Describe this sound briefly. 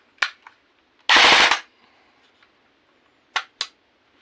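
CYMA CM.041K electric airsoft gun (MP5K-style AEG): sharp clicks as the fire selector is worked.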